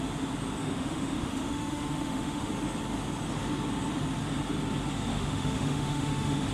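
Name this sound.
printing machine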